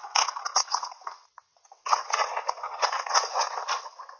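A cardboard box being handled and cut open, its packing tape scraped and slit with a small blade: a busy run of knocks and scrapes with a short pause about one and a half seconds in.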